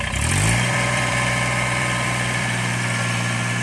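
Kubota BX23S subcompact tractor's three-cylinder diesel engine running just after starting; about half a second in its pitch rises, then it holds steady at the higher speed.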